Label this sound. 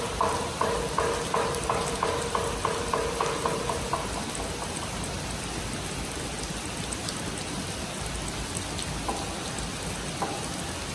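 wooden clapper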